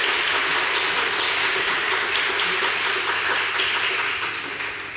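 An audience applauding steadily, the clapping dying away near the end.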